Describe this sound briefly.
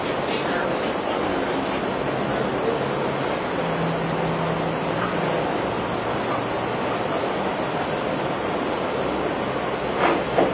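A steady, even hiss of background noise.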